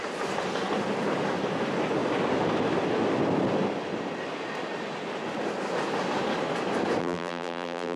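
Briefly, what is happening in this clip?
Freight train of tank cars and covered hoppers rolling past close below, its steel wheels clattering over the rails in a steady, continuous din.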